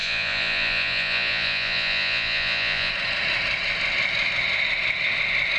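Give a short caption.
HO-scale model F7A diesel locomotive running on the track, its ESU LokSound decoder playing an EMD 567 diesel engine sound through the small onboard speaker, over the whir of the motor and wheels.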